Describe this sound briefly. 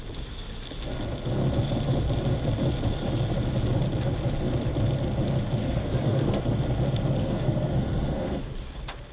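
Vehicle noise on a wet road heard through a dashcam: a steady low rumble with road hiss.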